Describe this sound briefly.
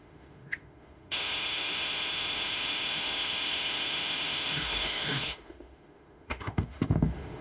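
Cordless drill with a 1/8-inch bit boring into a wooden broomstick.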